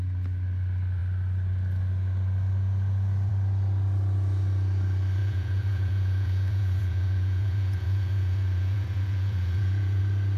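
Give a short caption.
Snowmobile engine running at a steady cruising speed, a constant low drone with little change in pitch.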